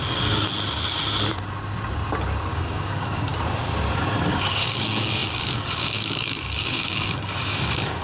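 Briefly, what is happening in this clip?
A hand-held turning chisel cutting into a spinning wooden workpiece on a lathe: a continuous scraping, shaving sound over the lathe's steady hum.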